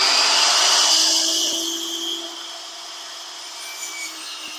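DeWalt miter saw starts abruptly and cuts through a 2x2 Douglas fir board for about two seconds, then runs on quieter with a steady whine. A few light knocks come near the end.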